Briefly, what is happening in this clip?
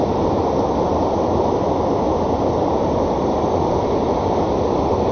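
Steady rush of river water pouring over a weir.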